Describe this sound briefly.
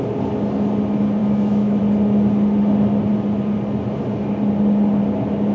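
Cab noise of a Class 350 Desiro electric multiple unit running at speed.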